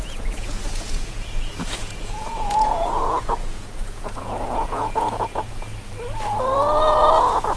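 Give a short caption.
Hens calling, about four drawn-out calls, each bending in pitch, spread through the stretch.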